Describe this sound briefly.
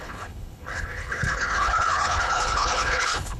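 Electric drivetrain of a WPL C24 KM RC crawler whining in several stop-start bursts of throttle.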